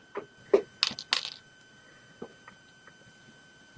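A few light clicks and taps of LEGO plastic pieces being handled, scattered over the first three seconds, with quiet between.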